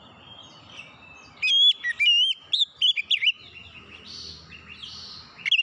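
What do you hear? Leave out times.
Oriental magpie-robin singing.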